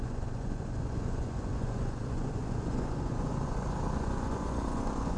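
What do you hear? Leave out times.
Brand-new 2024 Harley-Davidson Low Rider ST's stock-exhaust Milwaukee-Eight 117 V-twin accelerating hard up through the gears, heard from the rider's seat. The engine pitch climbs, falls back at each of several upshifts and climbs again, under steady wind rush on the microphone.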